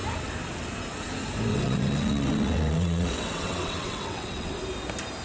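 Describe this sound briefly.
Street traffic.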